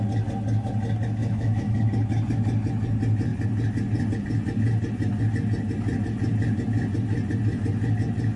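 1964 Pontiac GTO's 389 cubic-inch V8 with tri-power carburetion idling steadily, heard close at its chrome exhaust tips.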